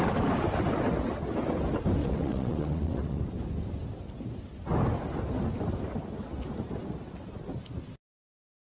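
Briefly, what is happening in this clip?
Heavy rain with two rolls of thunder.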